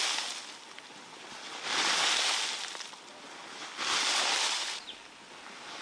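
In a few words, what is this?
water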